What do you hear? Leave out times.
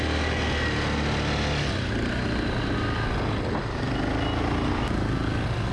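Yamaha quad bike (ATV) engines running while riding over sand dunes.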